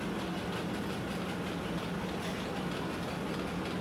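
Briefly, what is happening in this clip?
Workshop machinery running: a steady loud mechanical rumble with a low hum, from a rubber-cutting lathe and the machines around it, with a few sharp clicks.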